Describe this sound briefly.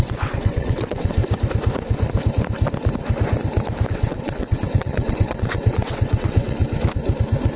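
SYM motorcycle's small single-cylinder engine idling with an even, regular chug.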